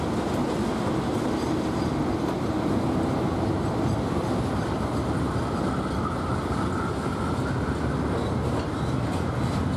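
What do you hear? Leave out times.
Freight train of log-laden wagons rolling steadily past, with continuous wheel-on-rail noise and clickety-clack from the wagon wheels.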